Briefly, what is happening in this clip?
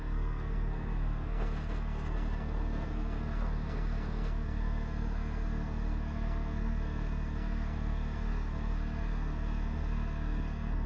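Septic pumping truck's engine running with a steady throb.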